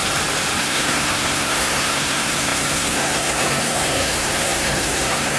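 Steady faint hiss with a few faint crackles scattered through it.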